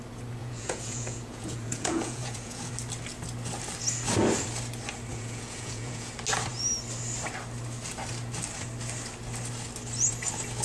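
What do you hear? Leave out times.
Spatula stirring and scraping a thick bait paste in a plastic tub.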